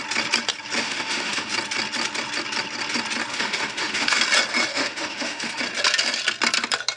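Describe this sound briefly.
Washmatic toy washing machine's small electric motor running and its drum turning with cookies inside, a steady whirr with a rattly hiss.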